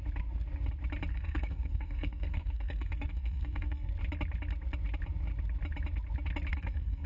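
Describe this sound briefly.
Low, steady rumble of a Suzuki Samurai's engine and drivetrain as it crawls along a rutted dirt trail, picked up by a GoPro mounted on the vehicle.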